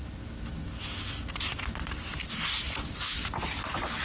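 Pages of a picture book being turned by hand: a run of soft paper rustles and flaps, starting about half a second in and stopping shortly before the end.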